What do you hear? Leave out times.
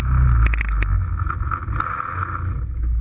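Yamaha Rhino 660 side-by-side's single-cylinder four-stroke engine running under way, a steady low drone with a whine above it and scattered clicks.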